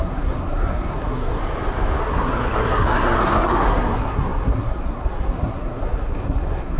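Wind rumbling on a chest-mounted action camera's microphone while riding a bicycle, with a vehicle passing about three seconds in: its sound swells and then drops in pitch as it goes by.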